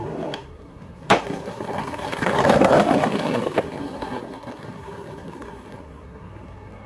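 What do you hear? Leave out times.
Skateboard wheels rolling on rough pavement.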